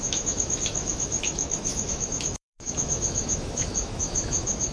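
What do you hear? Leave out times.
Crickets chirping in a steady, unbroken high trill.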